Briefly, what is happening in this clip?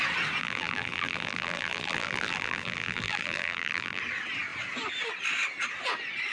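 A large flock of kampung chickens clucking and calling together in a dense, continuous chorus.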